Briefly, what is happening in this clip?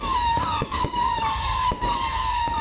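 Fireworks going off: a rapid run of sharp bangs and crackles over a continuous high whistle that wavers in pitch.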